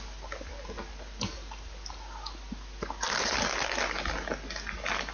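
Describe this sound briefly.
Crunchy baked potato snack (Transform A Snack) being bitten and chewed: a few sharp clicks.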